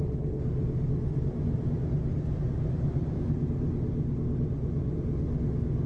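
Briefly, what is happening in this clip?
Boeing B-17 bomber's Wright R-1820 Cyclone radial engines running steadily, a loud, even, low-pitched drone heard from inside the fuselage.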